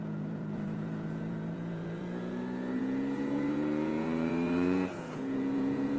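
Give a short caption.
MZ ETZ 250's single-cylinder two-stroke engine pulling under throttle on the road, its note rising steadily.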